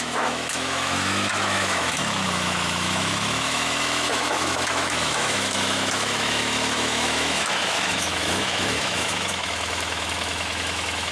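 Off-road vehicle engine running, its pitch rising and falling as it revs, with scattered clanks and knocks. It cuts off suddenly near the end.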